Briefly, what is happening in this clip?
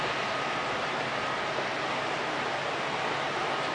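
Steady din of heavy machinery at an industrial construction site, with a low hum underneath.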